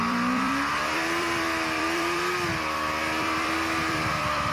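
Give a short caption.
Suzuki GSX600F's inline-four engine revving hard through a stationary burnout, its rear tyre spinning against the asphalt.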